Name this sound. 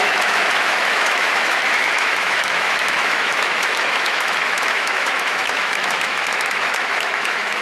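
applause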